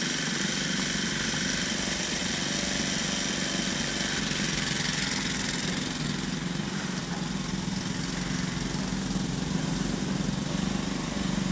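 Bobcat E10Z mini excavator's engine running steadily as the machine digs and swings its boom, getting a little louder in the second half.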